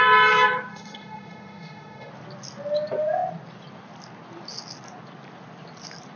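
A short, loud pitched cry like a cat's meow, under a second long, then a fainter rising call about two and a half seconds in. Faint clicks and squishes of fingers mixing rice on metal plates come in between.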